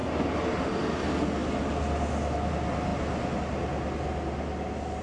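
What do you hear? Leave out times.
CrossCountry HST power car 43301 passing and pulling away: its MTU diesel engine gives a steady low drone over wheel and rail noise.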